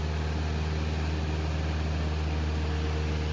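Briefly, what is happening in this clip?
Loud, steady drone of a light aircraft, heard from inside the cabin: a deep hum with several steady overtones above it.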